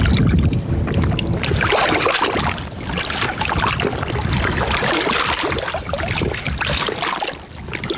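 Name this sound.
water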